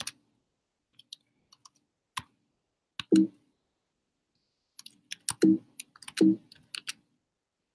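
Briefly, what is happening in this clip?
Typing on a computer keyboard.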